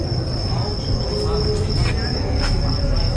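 A cricket chirring in one steady high-pitched tone, with faint voices and a low rumble underneath.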